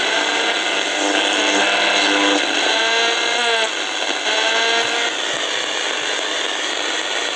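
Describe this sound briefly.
Portable radio receiver on long wave reproducing the signal of a Christmas-garland LED's built-in controller chip, which is acting as a weak radio transmitter: a loud, steady hiss with meowing tones that now and then glide up and down.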